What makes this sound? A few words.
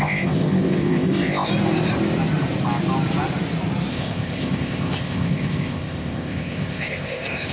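motorbike traffic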